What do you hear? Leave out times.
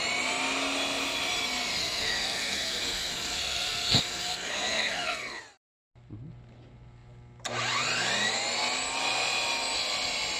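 Sliding compound miter saw crosscutting black walnut blocks: a high motor and blade whine that sags in pitch as the blade bites into the wood and recovers. Each of four cuts ends with a falling whine as the released blade winds down.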